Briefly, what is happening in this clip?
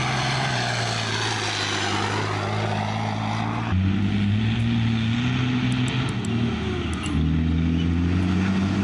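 Rally trucks' big diesel engines running hard under load through sand, the engine note climbing and dropping with throttle and gear changes, with abrupt shifts in sound as the shots change.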